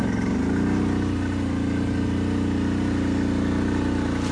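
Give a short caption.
CFMoto 1000 ATV's V-twin engine running under throttle while riding.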